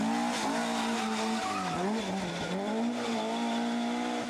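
Ford Escort MK II rally car's engine running loud at high revs. Around two seconds in the revs dip and climb back a couple of times as the throttle is lifted and reapplied, then hold steady and high.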